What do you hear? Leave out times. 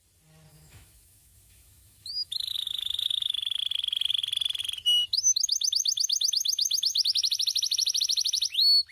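Domestic canary singing loudly.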